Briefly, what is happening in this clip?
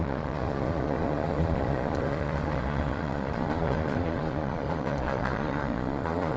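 Rail work truck and its hopper cars rolling along the track.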